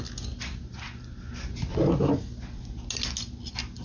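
Handling of a steel carabiner and rope: light rustling, a short low scuff about two seconds in, then a quick run of sharp metal clicks from the carabiner a little after three seconds.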